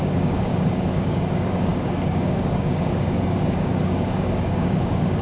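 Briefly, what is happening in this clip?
Air conditioner running steadily: an even low hum under a constant rush of fan noise, with no changes.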